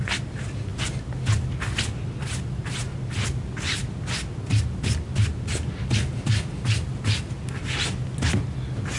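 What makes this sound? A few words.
trading cards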